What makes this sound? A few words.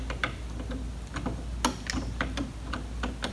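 rifle parts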